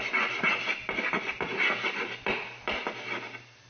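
Chalk writing on a blackboard: a run of scratchy strokes with a few sharp taps, stopping about three and a half seconds in.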